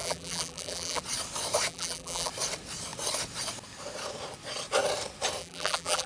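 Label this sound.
knife scraping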